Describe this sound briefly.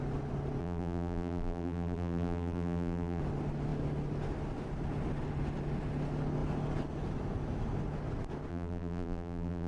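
1996 Kawasaki ZX-11's inline-four engine running at a steady highway cruise, with wind rush over the microphone.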